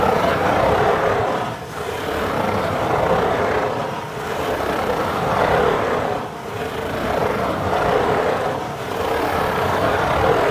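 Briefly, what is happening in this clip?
Fingers scratching in circles on the lid of a Pizza Hut cardboard pizza box.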